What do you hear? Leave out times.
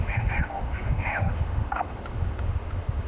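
Police radio traffic.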